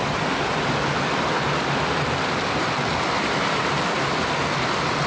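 Steady rushing of a rocky mountain stream, mixed with wind buffeting the microphone in a flickering low rumble.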